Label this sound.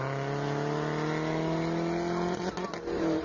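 car engine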